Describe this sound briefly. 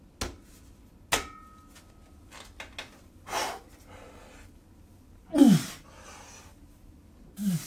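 A man grunting and exhaling hard as he hangs from a pull-up bar straining to pull up.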